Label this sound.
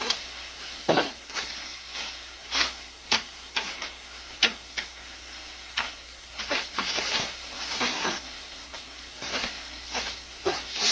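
rustling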